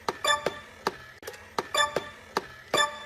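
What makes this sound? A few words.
ticking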